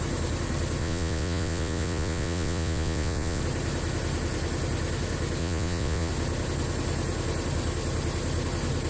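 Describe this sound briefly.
Large shop air compressor running steadily under test, a loud continuous motor hum.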